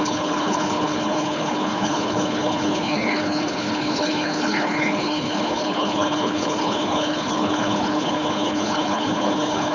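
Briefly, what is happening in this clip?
A small electric blower motor on a microsoldering bench, running steadily with a constant hum under an even whir.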